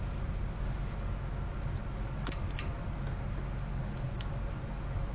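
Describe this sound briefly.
A steady machine hum.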